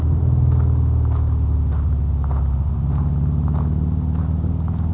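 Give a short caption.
A vehicle engine running at low speed.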